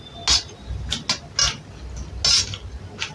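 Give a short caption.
Metal spoons clinking and scraping against a steel plate: scattered sharp clinks, some leaving a brief thin metallic ring.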